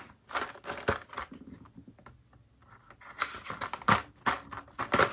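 Plastic figure packaging and tape being handled: scattered scratches and clicks, with a quiet stretch about one and a half seconds in and a busier run of clicks near the end.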